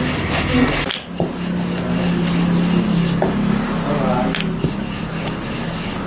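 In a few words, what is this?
rolling pin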